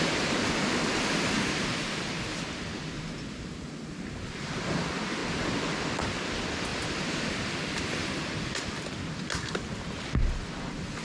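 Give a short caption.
Steady hiss of sea surf and wind.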